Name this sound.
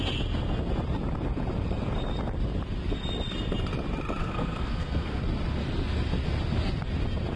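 wind noise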